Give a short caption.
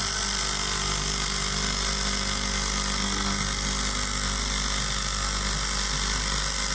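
Electric straight-knife cloth cutting machine running steadily, its upright reciprocating blade cutting through a stack of fabric layers.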